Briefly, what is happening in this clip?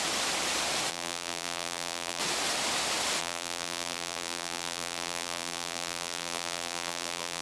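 Mountain river water running steadily, a constant rush with no breaks.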